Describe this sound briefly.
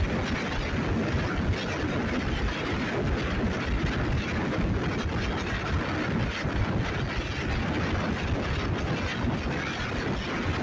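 Thai State Railway Alstom diesel-electric locomotive running steadily under way, its engine and the wheels on the rails heard from the carriage coupled right behind it.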